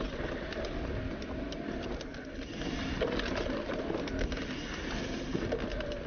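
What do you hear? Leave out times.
Mountain bike riding along a sandy dirt trail: the knobby tyres and bike running over the ground with a steady, slightly wavering hum.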